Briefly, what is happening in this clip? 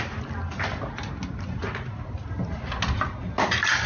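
Cooking clatter: a metal ladle clinking and knocking against a stainless steel pot.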